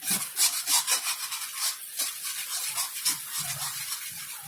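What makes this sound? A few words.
spatula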